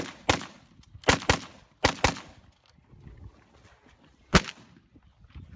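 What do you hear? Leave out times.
Rifle fire: strings of quick shots in pairs and threes.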